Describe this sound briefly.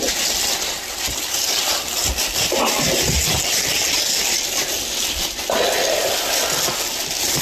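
Plastic-gloved hands rubbing and squishing hair dye through hair, a soft, steady crinkling hiss.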